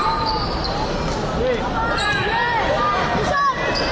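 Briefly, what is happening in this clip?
Basketball game on a hardwood court in a large hall: a ball bouncing and sneakers squeaking.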